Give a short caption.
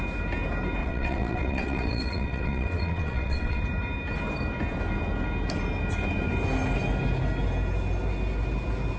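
Diesel locomotive air horn sounding two long blasts.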